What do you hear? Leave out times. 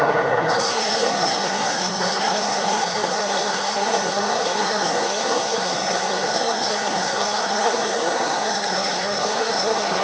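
TOS SN63B lathe taking a heavy roughing cut on a metal wheel hub with a carbide insert, at 500 rpm and 0.22 mm per revolution: the spindle and gearbox hum under the steady scraping of the cut.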